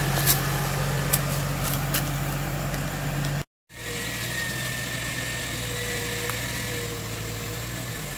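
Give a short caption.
Off-road vehicle's engine running steadily with a low hum.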